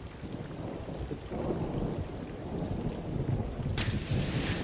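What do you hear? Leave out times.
Thunderstorm: heavy rain pouring down with thunder rumbling.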